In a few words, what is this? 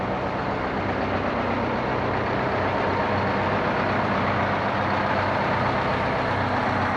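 truck engine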